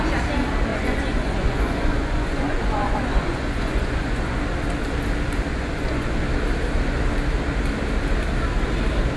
New Taipei City Government, Taiwan - Wedding restaurant entrance
Wedding restaurant entrance, Binaural recordings, Sony Pcm d50+ Soundman OKM II
12 October 2013, 11:49